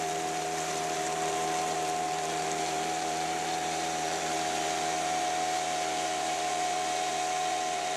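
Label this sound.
outboard motor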